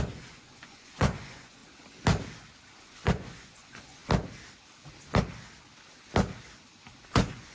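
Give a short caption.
A heavy wooden hand rammer pounding a dirt floor, tamping the loose soil down hard.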